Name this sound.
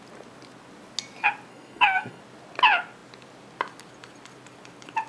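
parrot chick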